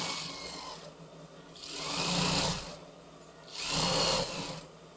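Sewing machine running in two short stitching bursts of about a second each, faint, with a low hum in between, sewing the seam that forms the elastic channel along a sleeve's bias binding.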